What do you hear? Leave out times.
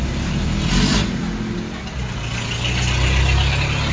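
A motor vehicle engine running nearby.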